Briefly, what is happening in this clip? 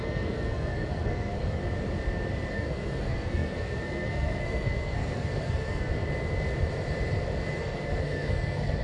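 Airbus A321-231's IAE V2500 turbofan engines running at low power as the airliner taxis past: a steady jet whine with a high tone over a low rumble.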